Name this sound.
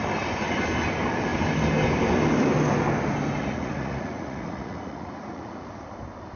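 passenger train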